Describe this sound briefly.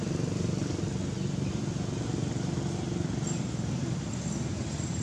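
A steady low engine hum, like a motor running, with faint high chirps over it.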